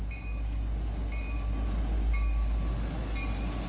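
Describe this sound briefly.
A train passing close by: a heavy, steady rumble with a regular clicking rhythm, like wheels over rail joints, for most of its length.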